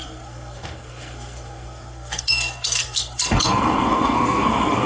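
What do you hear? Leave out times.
Potter's wheel motor humming low and steady under a few faint taps.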